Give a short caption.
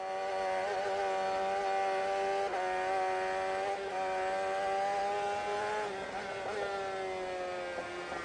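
Motorcycle engine running at steady high revs.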